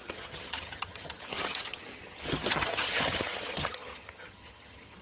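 Footsteps crunching through dry leaf litter, with crackling and rustling. About two seconds in comes a louder stretch of crunching and rustling lasting about a second and a half.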